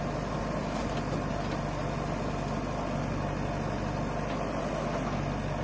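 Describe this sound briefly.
Sonalika tractor's diesel engine running unevenly as it pulls a trolley across a field.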